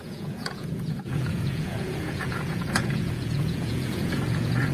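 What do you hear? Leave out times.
Steel rebar being bent by hand around nails on a wooden bench jig, with sharp metallic clicks and knocks.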